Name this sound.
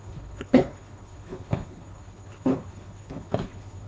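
hand landings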